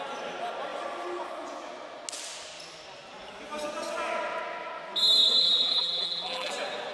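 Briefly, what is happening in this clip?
Futsal ball being kicked and bouncing on a sports-hall floor, several sharp kicks ringing in the large hall, with players shouting throughout.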